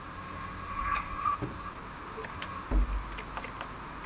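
Scattered clicks of computer keyboard keys being pressed, over a faint steady hum, with a dull low thump about three seconds in.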